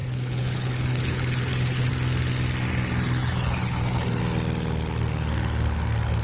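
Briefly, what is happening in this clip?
Single-engine high-wing light plane taking off at full power.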